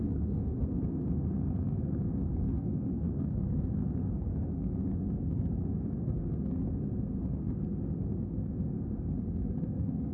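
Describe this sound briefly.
Airbus A320 jet engines at takeoff thrust with the undercarriage rumbling on the runway during the takeoff roll, heard from inside the passenger cabin as a loud, steady, deep roar.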